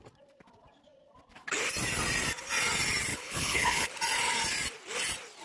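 Angle grinder with a thin cut-off disc cutting through thin-walled square steel tubing. The cutting starts about one and a half seconds in and breaks off briefly several times as the disc is lifted and set back into the cut.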